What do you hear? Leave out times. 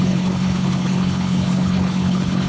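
Small motor pushing a canoe along at a steady throttle, a constant loud drone that holds one pitch throughout.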